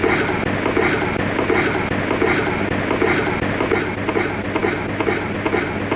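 A clock ticking steadily, a sharper tick about every three-quarters of a second with softer ticks between, over a low steady hum.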